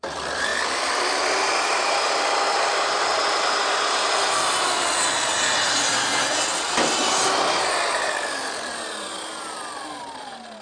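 Safety Speed Panel Pro 2 vertical panel saw's circular-saw motor starting abruptly and running steadily as the blade cross-cuts a piece of solid oak. It is switched off about seven and a half seconds in, after a sharp click, and the blade spins down with a falling whine that fades over several seconds.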